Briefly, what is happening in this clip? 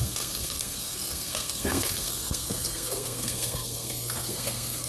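Cut smoked sausage searing in a hot pan: a steady sizzle with scattered crackling pops as the fat renders out and the pieces caramelize.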